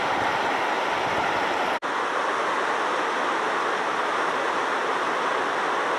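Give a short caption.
Floodwater rushing over rocky rapids.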